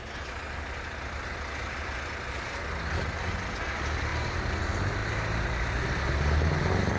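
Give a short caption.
Heavy trucks driving past with their engines revving up, and truck air horns sounding.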